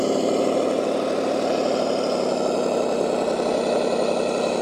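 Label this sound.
engine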